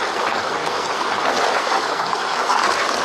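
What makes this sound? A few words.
river water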